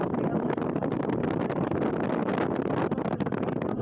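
Steady rushing noise inside an aerial tramway cabin travelling along its cables, with wind on the microphone.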